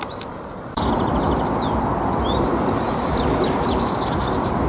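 Small birds singing, a quick high chirp repeated about three times a second at first. About a second in, a louder steady rush of outdoor noise starts abruptly, with more birdsong chirping over it.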